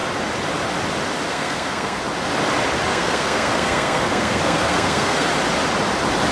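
Floodwater of a swollen river rushing over a weir or rapids: a steady roar of turbulent water that grows louder about two and a half seconds in.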